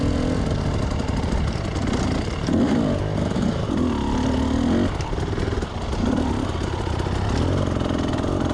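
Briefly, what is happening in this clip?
Dirt bike engine ridden hard, revving up and down over and over as the throttle is worked.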